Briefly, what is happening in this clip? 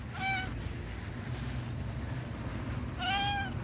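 Young tabby cat meowing again and again in short, high meows, some in quick pairs.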